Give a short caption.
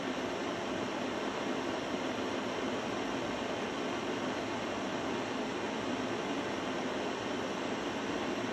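Handheld gas blowtorch flame burning steadily with an even rushing hiss, heating a copper pipe joint to red heat for brazing with a phosphor-copper rod.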